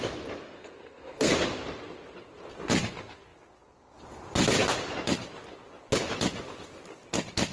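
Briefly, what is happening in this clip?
Brothers Pyrotechnics 'Incredible' 25-shot firework cake firing.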